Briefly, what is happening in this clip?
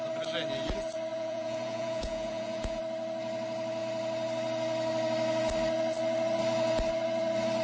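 Old Soviet DC electric motor running with a steady, high-pitched hum, one strong tone over a few lower ones. A few sharp clicks come through it as a wire lead is touched against its terminals.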